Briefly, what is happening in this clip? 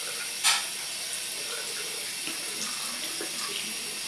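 Thin stream from a washbasin faucet running steadily into the sink and down the drain, with a few brief knocks.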